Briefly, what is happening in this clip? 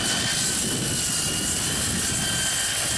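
Angle grinder with a sanding disc running continuously against a dried agave stalk. Its whine wavers in pitch as the disc is worked into the wood.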